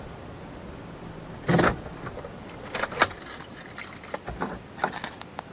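Small clicks and rattles inside a car, with one louder knock about two seconds in and a run of light clicks after it.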